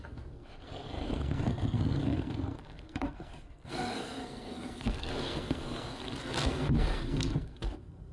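Scissors scraping through packing tape on a cardboard shipping box, then the cardboard flaps being pulled open and bubble wrap rustling. A few sharp knocks come in between, the loudest a little past the middle, and the handling is quieter near the end.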